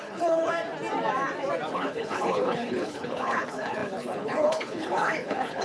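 Many people chattering at once in a large hall, overlapping voices with no one voice standing out.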